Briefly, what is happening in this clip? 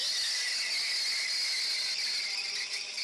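Espresso machine steam wand.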